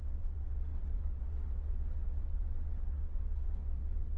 Pier Rd, Isle of Islay, UK - ferry ... in motion ...
Kennecraig to Port Ellen ferry to Islay ... in motion ... lavalier mics clipped to sandwich box ...